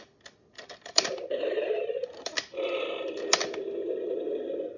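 Large plastic Tyrannosaurus rex toy worked by hand: its jointed parts and mechanism give many sharp plastic clicks. Between them come stretches of a rough, steady sound lasting a second or two.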